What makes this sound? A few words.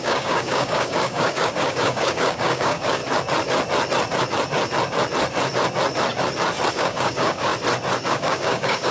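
torch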